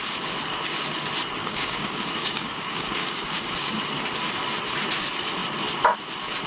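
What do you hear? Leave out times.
Artificial Christmas tree branches rustling and crackling as they are handled and spread, over a steady hiss.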